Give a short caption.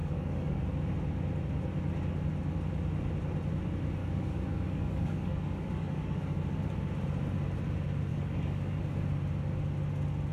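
KiHa 75 diesel railcar running at speed, heard from inside the car.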